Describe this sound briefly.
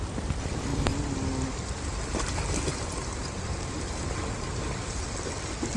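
Shallow river water running over stones, with wading dogs splashing through it, and wind rumbling on the microphone.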